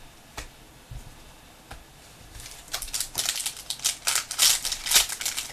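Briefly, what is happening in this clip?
Foil trading-card pack wrapper crinkling and crackling as it is handled and torn open.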